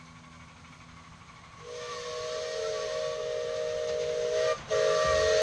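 A live-steam locomotive's whistle blowing a chord of several notes at once, with steam hiss. It starts about one and a half seconds in, breaks briefly, then sounds again louder in a second long blast.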